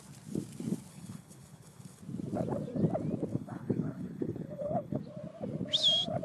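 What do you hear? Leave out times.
Dogs fetching a thrown rock on grass: irregular bursts of low noise.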